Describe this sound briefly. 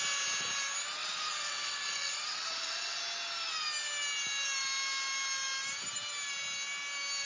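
Electric power tool's motor whining as it cuts wood, its pitch dipping and recovering with the load.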